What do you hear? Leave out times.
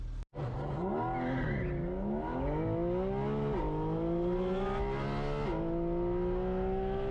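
Porsche 718 GT4 RS's 4.0-litre naturally aspirated flat-six, heard from inside the car.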